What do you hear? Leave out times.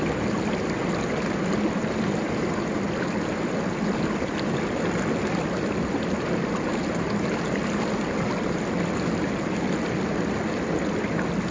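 Shallow river running over rocks, a steady rush of water rippling through a stony riffle.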